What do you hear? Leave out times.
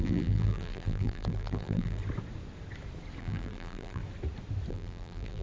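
Kayak paddling on a river: water splashing and lapping at the hull close to the microphone, with wind rumbling on the microphone.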